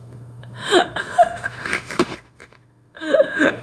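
Close handling noise from a phone's microphone rubbing against clothing and a puppy's fur: scrappy rustling with a few sharp knocks, dropping out briefly past the middle.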